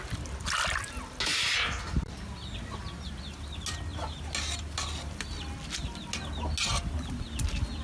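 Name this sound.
water splashing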